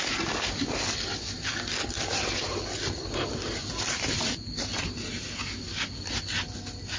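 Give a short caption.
Wooden stick jabbed again and again into dry soil covered with dead leaves, poking holes in the ground.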